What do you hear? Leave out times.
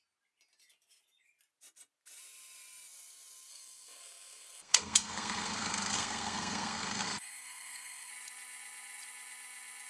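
Electric drills boring into steel sheet.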